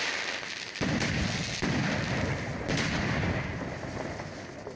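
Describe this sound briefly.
Fireworks going off in quick succession: rapid shots and crackling bursts.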